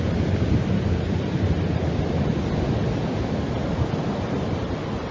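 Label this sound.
wind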